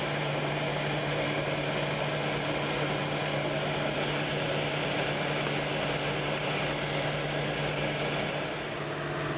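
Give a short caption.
Concrete mixer truck's diesel engine running steadily while the drum discharges concrete down the chute.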